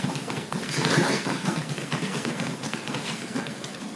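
A Maltese dog's paws tapping and scuffing on a yoga mat in quick, uneven steps as it moves about, with a short scuffing swell about a second in.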